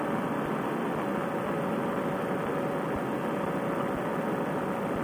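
Steady drone of a paramotor trike's engine and propeller in level cruising flight, mixed with rushing air, with a faint steady tone running through it.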